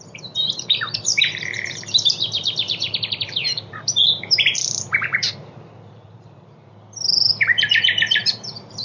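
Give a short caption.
Common nightingale (Luscinia megarhynchos megarhynchos) singing.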